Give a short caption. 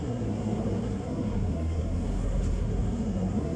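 Scania Omnicity city bus diesel engine heard from inside the passenger cabin, humming steadily at idle.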